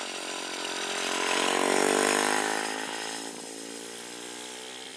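A go-kart's four-stroke single-cylinder engine running at steady revs as the kart passes by: it grows louder to a peak about two seconds in, then fades as the kart drives away.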